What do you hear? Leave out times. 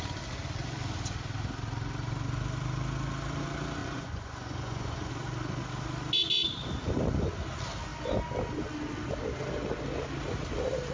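TVS Apache RTR motorcycle engine running steadily while riding.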